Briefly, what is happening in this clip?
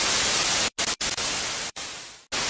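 Steady white-noise hiss like TV static, cutting out suddenly for short moments several times.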